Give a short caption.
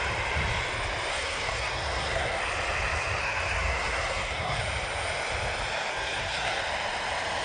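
Turbine engine of a radio-controlled Kaman K-MAX scale model helicopter whining steadily while it hovers with a sling load.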